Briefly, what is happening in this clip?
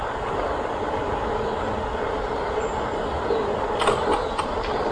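Bicycle rolling along a paved trail: steady tyre and wind rumble.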